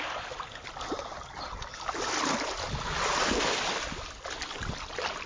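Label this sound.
water splashing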